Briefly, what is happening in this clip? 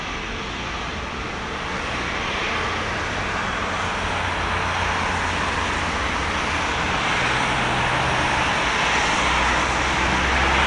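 Airbus A350-900's Rolls-Royce Trent XWB turbofans running at taxi power, growing steadily louder as the airliner approaches, with a high steady whine over the engine noise.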